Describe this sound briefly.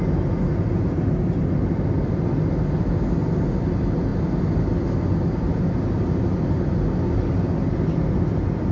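Steady engine and airflow noise of a jet airliner in cruise flight, heard from inside the passenger cabin, with most of the sound in the low end.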